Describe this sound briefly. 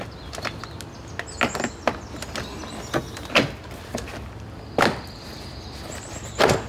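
Irregular clicks and knocks of a vinyl shake siding panel being handled and pressed into place against the wall, with a few sharper knocks, over faint bird chirps.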